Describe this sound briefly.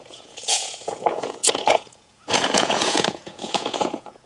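Plastic seed bag and a fabric bag seeder crinkling and rustling as they are handled, in several irregular bursts with short pauses between.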